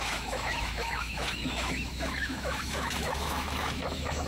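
Pet guinea pigs feeding on fresh corn cobs: faint, scattered small ticks and rustles.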